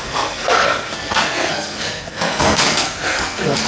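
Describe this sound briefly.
Two grapplers rolling on mats: continuous shuffling, rubbing and thudding of bodies on the mat, mixed with heavy breathing and short grunts.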